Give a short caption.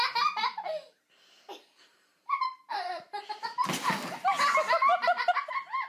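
People laughing hard in two long fits.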